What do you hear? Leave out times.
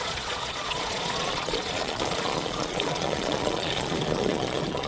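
Liquid poured from a plastic measuring jug through a funnel into a plastic drum: a steady splashing trickle.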